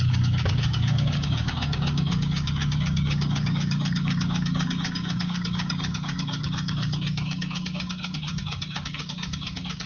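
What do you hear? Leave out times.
Homemade miniature steam engine running steadily, its small cylinder puffing rapidly and evenly as it spins a heavy flywheel, with a light mechanical clatter. The sound gradually gets quieter.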